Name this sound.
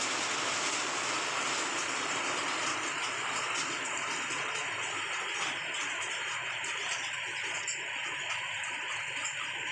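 rain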